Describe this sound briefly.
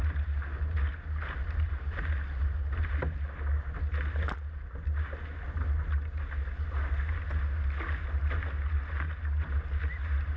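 Wind buffeting the microphone of a camera mounted on a Dart catamaran's hull, over the rush and splash of water along the hulls as the boat sails fast.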